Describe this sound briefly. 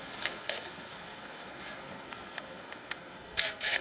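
Cordless DeWalt impact driver driving a lag screw into a small wood block in short trigger bursts.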